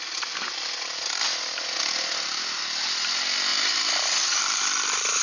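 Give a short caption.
Off-road motorcycle engines revving as dirt bikes race past on a dirt course.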